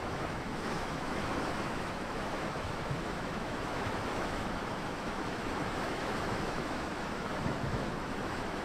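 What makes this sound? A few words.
sea waves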